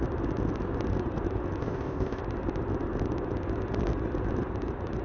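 Car cabin noise picked up by a dashcam at highway speed: a steady rumble of road and engine noise. It is played back at many times normal speed, so it is chopped by frequent, irregular clicks.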